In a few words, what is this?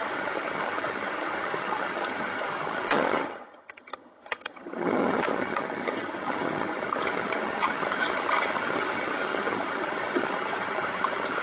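gunshot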